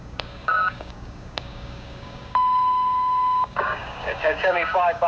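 Radio scanner traffic: short, clipped voice transmissions broken by sharp clicks, then a steady beep held for about a second, followed by a voice coming through the radio.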